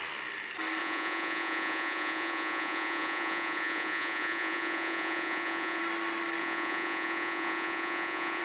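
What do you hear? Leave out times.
Countertop blender crushing tennis biscuits into crumbs. After a few brief knocks.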